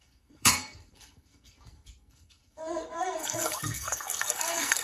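Warm water poured from a glass measuring cup into a stainless steel stand-mixer bowl, a steady splashing pour that starts about halfway through. A single sharp knock comes about half a second in.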